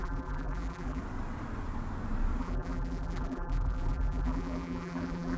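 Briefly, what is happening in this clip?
Road traffic: a steady, deep noise of cars going by, swelling a little now and then as vehicles pass.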